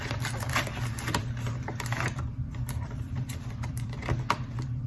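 Cardboard advent calendar door being picked and torn open along perforations that won't tear cleanly: a quick run of small crackles and clicks for about two and a half seconds, then a few scattered clicks and rustles.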